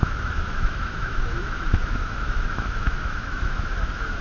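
Low wind rumble on the microphone, with a steady faint high whine underneath and a few soft scattered thumps.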